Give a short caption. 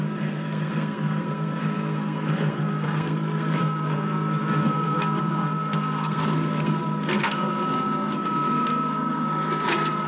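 Greenworks Pro 80V two-stage electric snowblower running steadily while throwing snow: a steady low hum with a high whine over it, growing louder as it comes closer. A few sharp clicks come through the whine.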